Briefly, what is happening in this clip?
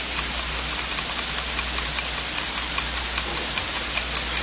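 Mechanical watch movement ticking rapidly and evenly, over a low steady hum.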